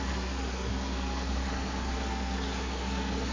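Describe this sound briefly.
Carpet-cleaning extraction machine running steadily, its vacuum drawing through the hose while the powered cleaning head is worked over the carpet.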